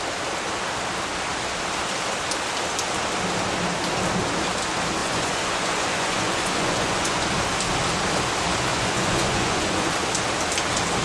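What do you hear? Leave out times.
Steady rain falling on a surface, with thunder rumbling in low swells.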